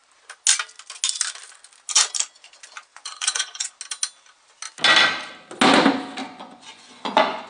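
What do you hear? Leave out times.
2x72 belt grinder, a Wilton Square Wheel now fitted with a 4-inch drive wheel, switched on and running with a steady whine.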